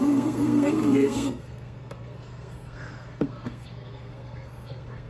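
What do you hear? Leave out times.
Pohl Schmidt bread machine's kneading motor running with a whine that wavers in pitch as it turns a ball of dough.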